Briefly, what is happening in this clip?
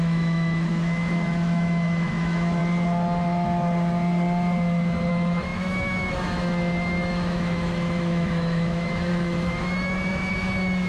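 Random orbital sander running steadily while sanding a cork decoy body: a loud, even motor hum whose pitch wavers a little now and then.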